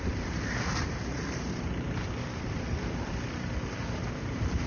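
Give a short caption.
Fire hoses spraying water onto a burning structure over the steady running of a pump engine, a constant rushing hiss with fire burning underneath.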